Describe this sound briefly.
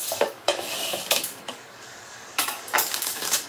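Kitchen knife scraping and clinking against a plate as cooked chicken pieces are pushed off it into a salad bowl: a series of short metal-on-china clinks and scrapes.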